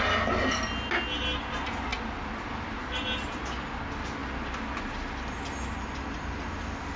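Steel rods clinking and scraping against each other while being handled, with one sharp metallic click about a second in and a few faint clinks later. A steady low hum underlies it.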